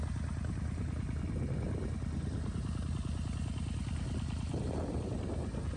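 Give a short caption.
Yamaha V-Max's water-cooled four-stroke four-cylinder engine running steadily at idle, an engine the seller describes as in good condition.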